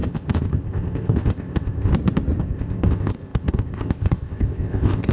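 Aerial fireworks display: a rapid, overlapping barrage of sharp bangs and cracks from bursting shells, several a second, over a continuous low rumble.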